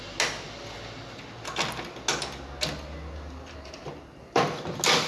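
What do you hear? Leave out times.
Scattered light clicks and small plastic knocks as a replacement microwave door microswitch and its wiring are handled and fitted into place.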